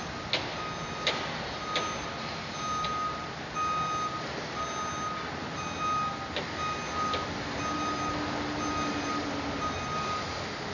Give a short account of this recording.
hammering, drilling, beeps. Sony MS mic